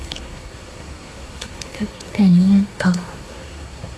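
A young woman's brief, soft wordless voice sound, like a murmured hum, about two seconds in and lasting about a second, with a few faint clicks around it.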